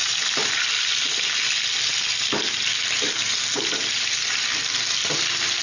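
Boiled potatoes frying in hot oil in a kadhai, a steady high sizzle, with a metal slotted spatula scraping and knocking against the pan several times as the potatoes are turned and mixed.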